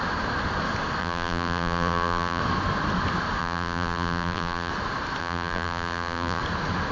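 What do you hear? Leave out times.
Steady wind rush on the camera's microphone from a motorcycle cruising at road speed, mixed with the bike's engine and tyre noise on a wet road.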